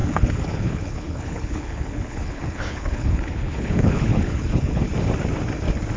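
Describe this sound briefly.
Hardtail mountain bike descending a dirt and gravel trail: tyres rolling over the loose surface with wind buffeting the microphone, and a few knocks and rattles from the bike over bumps.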